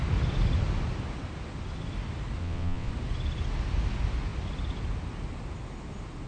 Rúa do Coto, Cangas, Pontevedra, Spain - Forest by the Sea, Praia de Barra
Recorded with a pair of DPA 4060s and a Marantz PDM661
16 December 2017, 15:35